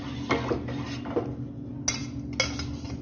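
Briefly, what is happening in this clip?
A spoon stirring and scraping in a steel pot of hot milk as ground soaked rice is mixed in, with a few sharp metal clinks against the pot.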